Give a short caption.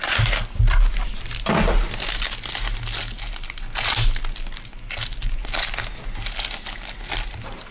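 A sealed box of trading cards being slit and torn open and its contents unwrapped: cardboard, paper and plastic tearing and crinkling, with scattered light clicks of handling.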